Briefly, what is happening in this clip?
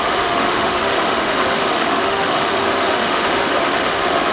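Film projector running: a steady mechanical drone with several constant hum tones.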